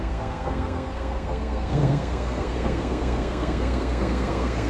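Steady low wind rumble on the microphone from riding a bike on a dirt trail, with one loud bump about two seconds in, joined by the rush of shallow creek water running over rocks.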